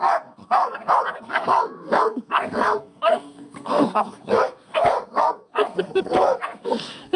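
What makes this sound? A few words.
dog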